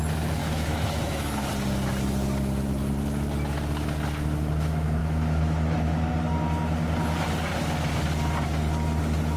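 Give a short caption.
Tracked forestry mulcher's engine running hard while its front head chews through brush.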